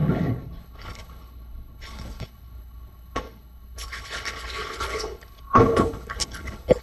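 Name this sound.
pouring water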